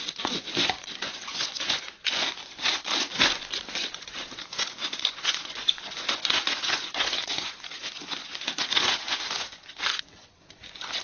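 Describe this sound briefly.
Iceberg lettuce leaves being torn apart by hand, a long irregular run of crisp crackling tears.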